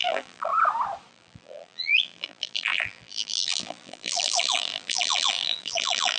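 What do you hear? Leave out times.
Male superb lyrebird singing in courtship display: loud bouts of rapid, rattling, clicky notes and sharp whistles, broken by short pauses.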